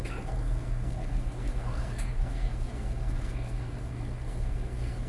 Taiwan High Speed Rail - Train speed up
Train speed up, Sony PCM D50 + Soundman OKM II
Yuanchang Township, 雲172鄉道, 26 July 2013, ~20:00